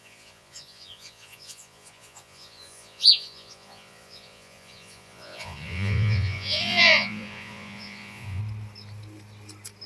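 A goat kid gives one short, quavering bleat about six and a half seconds in. A low hum sets in just before it and runs on, and a brief high chirp comes earlier.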